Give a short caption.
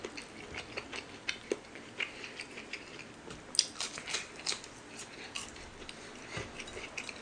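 A person biting and chewing crispy fried chicken nuggets, with many small irregular crunches and clicks.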